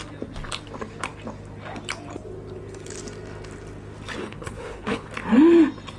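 Close-up biting and chewing of crisp deep-fried gimmari (seaweed-wrapped glass-noodle roll), a run of short crunchy clicks, with a brief hummed "mm" about five seconds in.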